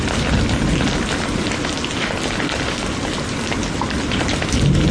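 Flash-flood torrent of muddy water rushing down a hillside, a steady noisy wash with faint spatters, swelling louder near the end.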